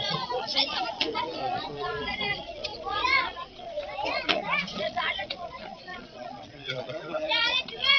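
Many children's voices talking and calling out over one another, with a few sharp clicks among them.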